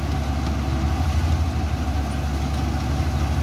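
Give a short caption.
Rice combine harvester's engine and threshing machinery running steadily while it cuts paddy, a deep continuous hum.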